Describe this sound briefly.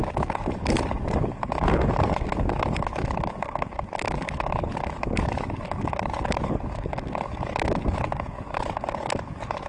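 Riding a bicycle, heard from a camera mounted on the handlebars: a steady low rumble of wind on the microphone and road noise, with frequent sharp clicks and rattles throughout.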